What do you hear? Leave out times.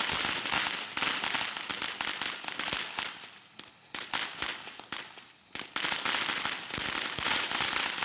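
Ground fountain firework spraying sparks, with a dense hissing crackle. It eases to a quieter hiss for a while.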